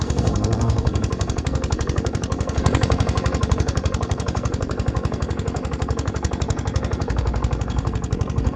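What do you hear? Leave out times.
A motor running steadily with a rapid, even pulse.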